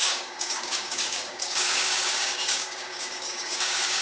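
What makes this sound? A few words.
telephone switch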